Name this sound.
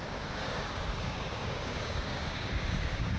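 wind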